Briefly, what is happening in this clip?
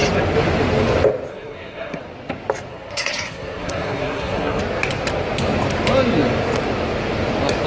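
Knife clicking and knocking against a wooden cutting board as a large trevally is cut, scattered short taps over a steady background of voices and bustle.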